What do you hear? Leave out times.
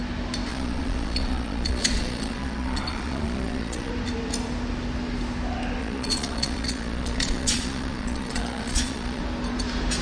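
Small metallic clicks and clinks as steel date-code type pieces are picked out of a metal die holder with a screwdriver.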